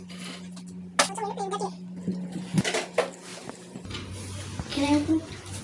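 Brief, indistinct children's voices, twice, with a few sharp knocks and clicks from handling, over a steady low hum.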